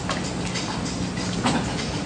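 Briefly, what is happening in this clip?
A few faint, sharp clicks over a low steady hum.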